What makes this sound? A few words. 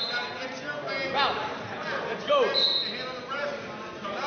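crowd shouting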